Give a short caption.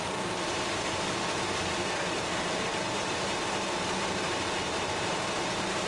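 Fourdrinier paper machine running: a loud, constant machinery noise with a couple of steady hum tones through it.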